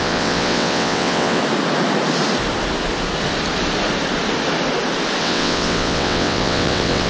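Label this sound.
surf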